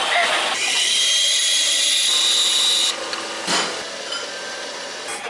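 Espresso machine steam wand hissing as milk is steamed for a latte, the hiss turning higher with a steady whistling tone about a second in and cutting off about three seconds in, followed by a short knock.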